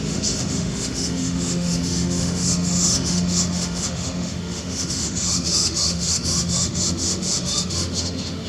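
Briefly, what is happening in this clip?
Northern flicker nestlings begging during feeding.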